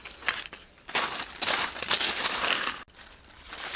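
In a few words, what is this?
dry leaves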